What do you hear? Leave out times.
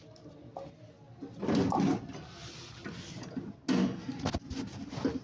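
Metal clinks and knocks from a microwave oven magnetron being handled and fitted by hand into the oven's sheet-metal chassis.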